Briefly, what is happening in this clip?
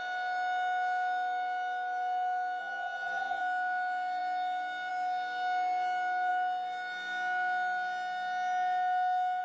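Federal Signal 2001-SRNB rotating outdoor warning siren sounding a steady full-alert tone.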